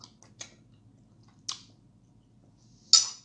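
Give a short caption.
Close-up eating sounds: cutlery clinking and scraping on dishes, with chewing between, in short scattered bursts.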